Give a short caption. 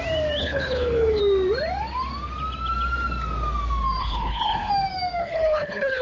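Emergency vehicle siren sounding a slow wail: each cycle rises quickly.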